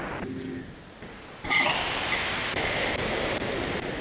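A large gong played softly with a mallet, beginning a little before halfway through: a faint stroke, then a low, steady wash of gong sound that keeps ringing.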